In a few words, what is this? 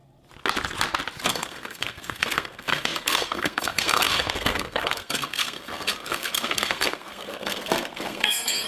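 oscillating multi-tool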